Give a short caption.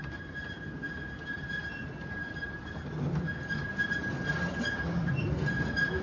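Taipingshan forest railway train (bungbung car) running, its wheels squealing with a steady high whine over the low rumble of the cars.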